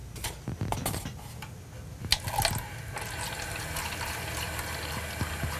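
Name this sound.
faucet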